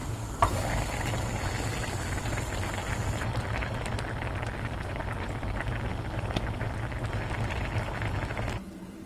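Tantan dumpling hotpot boiling in a clay donabe pot, a steady bubbling crackle over a low rumble, with a sharp click about half a second in. Near the end the bubbling cuts off, leaving a quieter stretch with a few light clicks.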